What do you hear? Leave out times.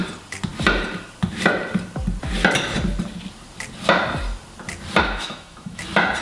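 Kitchen knife chopping a zucchini into large chunks on a wooden cutting board.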